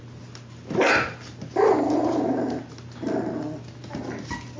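Mini Bernedoodle puppies barking and growling in play: a sharp yip about a second in, then a longer growly bark and a shorter one after it.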